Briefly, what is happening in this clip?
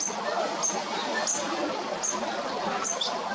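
Juvenile goldfinch calling to its parents.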